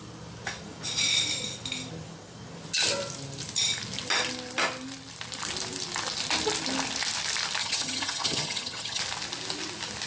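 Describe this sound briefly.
Murukku strips deep-frying in hot oil in a kadhai, sizzling.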